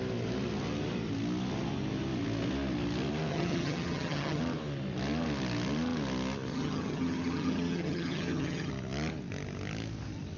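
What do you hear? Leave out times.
Dirt bike engines revving up and down over and over, their pitch rising and falling, as the bikes are worked through deep mud.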